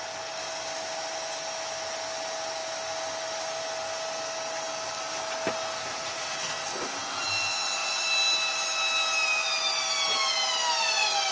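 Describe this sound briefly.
Citymobil 2 automated shuttle's electric drive running with a steady hum and hiss.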